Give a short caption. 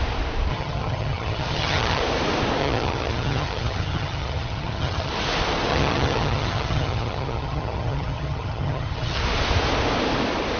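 Sea waves breaking and washing up a sandy beach.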